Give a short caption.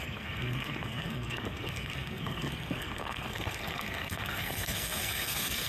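Hot oil bubbling and sizzling in a cast-iron pot as pieces of rainbow trout deep-fry over a campfire, with scattered sharp pops.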